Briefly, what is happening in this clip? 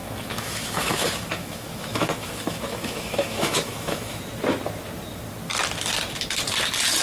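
Plastic trading-card pack wrappers crinkling and rustling as they are handled, in irregular bursts.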